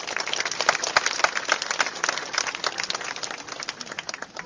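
Crowd applauding, a dense clapping that is strongest in the first few seconds and dies away near the end.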